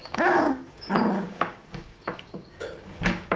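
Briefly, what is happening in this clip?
Four-week-old puppy whining and growling.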